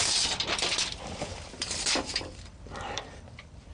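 Steel tape measure blade being pulled out and set against the door frame: a few short rattling scrapes, the loudest at the start, with a sharp click about two seconds in.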